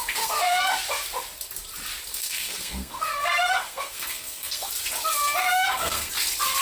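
Chickens clucking in a farmyard: about four separate drawn-out, wavering calls.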